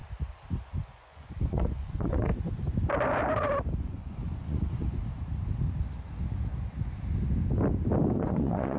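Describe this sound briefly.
Wind buffeting the microphone.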